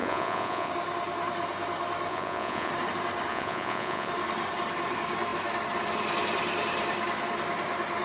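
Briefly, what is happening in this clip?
Elliot Victoria V2 milling machine drilling holes in a steel plate: steady machine running with a constant whine.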